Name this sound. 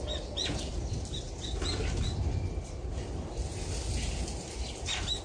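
songbird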